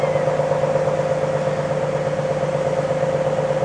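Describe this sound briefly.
Steady mechanical hum of the ferry MV Armorique's machinery: a low drone with several held tones that change level a few times.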